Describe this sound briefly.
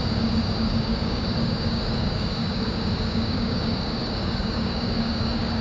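Steady roar of highway traffic with a low steady hum in it, and a high, even buzz of insects calling over the top.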